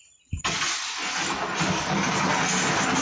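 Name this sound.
rushing noise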